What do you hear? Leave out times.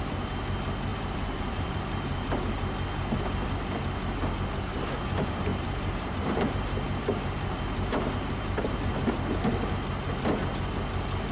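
Chevrolet Impala SS's 5.3-litre V8 idling steadily, with a thin steady high whine over the hum.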